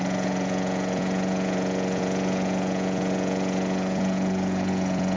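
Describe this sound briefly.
Gasoline walk-behind lawn mower running steadily while cutting grass.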